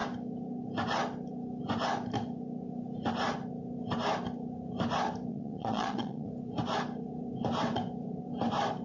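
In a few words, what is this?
knife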